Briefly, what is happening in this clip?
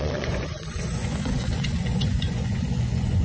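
Soya chunks deep-frying in a wok of hot oil.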